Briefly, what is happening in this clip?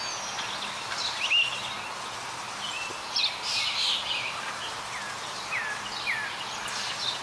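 Oriental magpie robin calling: a long run of short chirps and brief whistled notes, some sliding downward, over a steady background hiss.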